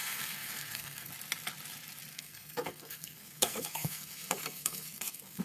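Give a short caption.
Beaten eggs poured into hot oil with fried garlic in a wok.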